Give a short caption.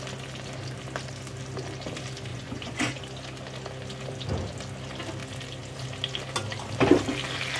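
Potato chunks frying in hot oil in a metal kadai: a steady sizzle with scattered sharp pops and clicks.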